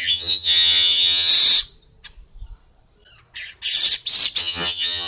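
Asian golden weaver (manyar emas) singing in two bouts with a pause of about two seconds between them. Each bout is squeaky, gliding notes running into a long, dry buzzing wheeze.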